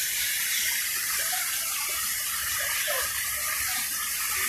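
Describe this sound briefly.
Pond fountain splashing steadily, its water falling back into the pool in a constant gushing hiss.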